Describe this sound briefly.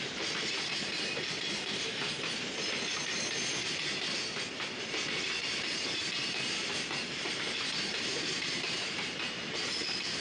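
Koki container flat wagons of a JR Freight train rolling past, a continuous loud rumble with the wheels clacking over the rails.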